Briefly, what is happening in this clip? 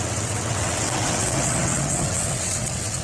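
52cc two-stroke chainsaw engine idling steadily.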